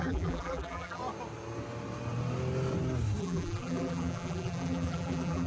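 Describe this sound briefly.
Can-Am Maverick 1000 side-by-side driven hard across soft sand dunes, its engine pitch rising and falling as the throttle is worked.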